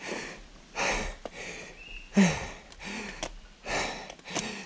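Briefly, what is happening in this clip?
A mountain-bike rider breathing hard: quick, regular, loud breaths in and out right at the microphone, the rider out of breath.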